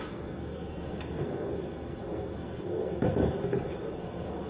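Oster blender jar set back down onto its motor base: a few light knocks, then a cluster of clunks about three seconds in, the loudest sound here.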